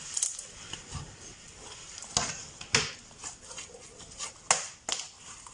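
Slime being stretched and squeezed by hand, with a few sharp, irregular wet clicks and pops.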